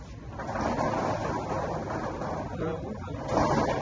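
Indistinct, overlapping voices of a small crowd of people, getting louder about half a second in.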